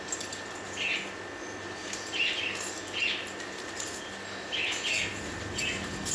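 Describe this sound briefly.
Small birds chirping.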